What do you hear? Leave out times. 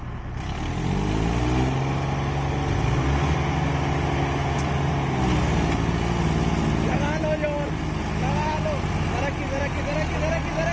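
Two diesel tractors, a Massey Ferguson 245 and a Mahindra Arjun chained together, running hard under heavy load, their pitch rising and falling as they are revved to pull a loaded sugarcane trolley through soft ground where the tyres slip.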